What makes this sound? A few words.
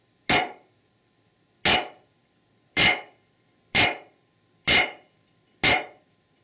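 wood block impact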